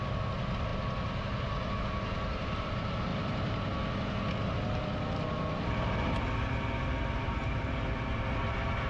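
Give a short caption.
Fendt 1050 tractor's six-cylinder diesel running steadily under load, driving a Kuhn rotary tiller through a green-rye field.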